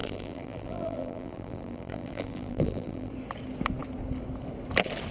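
Inline hockey skate wheels rolling on an outdoor court surface, a steady rumble, broken by sharp clacks of sticks and puck, the loudest about four and a half seconds in. A player calls out briefly near the start.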